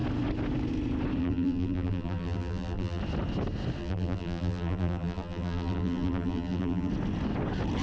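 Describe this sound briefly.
Motorcycle engine running under way, its pitch rising and falling with throttle and gear changes, with wind rushing over the microphone.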